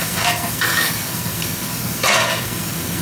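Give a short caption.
Food sizzling on a hot flat-top griddle at a Mongolian barbecue station, with metal spatulas scraping and clanking against the steel.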